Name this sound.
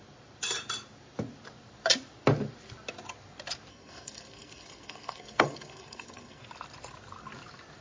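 cocktail shaker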